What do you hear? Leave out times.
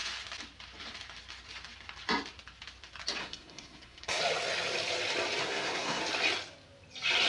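A metal spatula stirs and scrapes fried rice in a metal wok.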